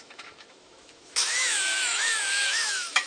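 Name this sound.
angle grinder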